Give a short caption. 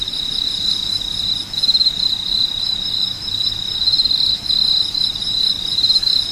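Crickets chirping in a steady chorus: a continuous high-pitched pulsing trill from more than one singer.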